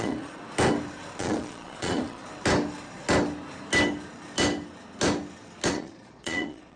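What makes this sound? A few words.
hammer on anvil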